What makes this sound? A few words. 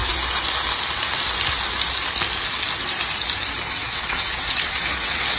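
frying food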